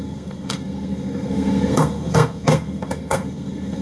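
Small hammer tapping a metal insert into a 3D-printed plastic part: three sharp taps about a third of a second apart about two seconds in, then a lighter tap.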